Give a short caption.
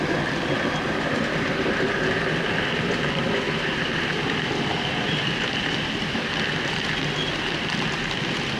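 N-scale model trains running on a layout: the steady whir of small electric locomotive motors and the rattle of wheels on the track.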